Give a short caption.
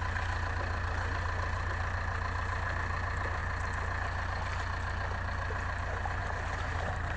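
JCB 3DX backhoe loader's diesel engine running steadily.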